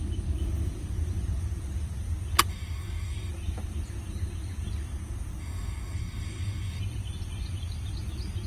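Steady low rumble of wind on the microphone on an open golf course, with one sharp click about two and a half seconds in and faint bird chirps.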